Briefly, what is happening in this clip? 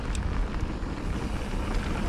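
Wind buffeting the microphone during a fast downhill ride, over a steady crunch and rattle of the surface passing underneath.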